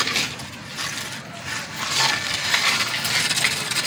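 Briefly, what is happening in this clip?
Siberian husky puppies scuffling on a concrete floor around a bamboo stick: scattered small clicks and scrapes from paws, claws and the stick.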